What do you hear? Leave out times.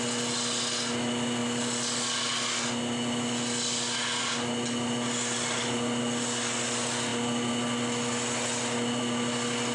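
Wood lathe running with a steady motor hum while a hand-held turning tool cuts the spinning hickory blank.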